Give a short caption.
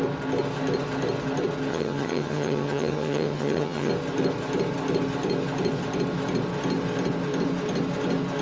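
Machine tool taking a boring cut in an aluminum caliper bracket.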